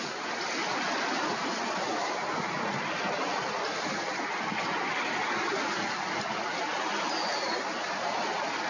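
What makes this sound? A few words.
wind and waves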